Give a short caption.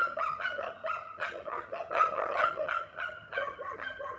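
Several dogs barking and yipping, many rapid barks overlapping with no break.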